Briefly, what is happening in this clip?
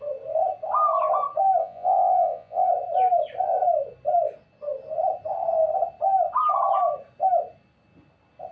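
Several spotted doves cooing on and off, their repeated phrases overlapping.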